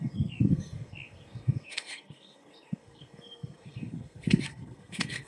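Small birds chirping faintly, over footsteps rustling through dry grass and low, irregular rumbles on the microphone.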